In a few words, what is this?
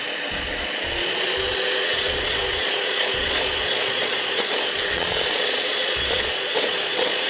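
electric mixer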